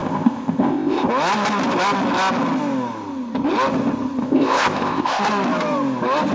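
Lamborghini Aventador's V12 being revved hard in repeated blips, the pitch rising and falling with each one. Sharp pops and bangs come from the exhaust between the revs as it spits flames.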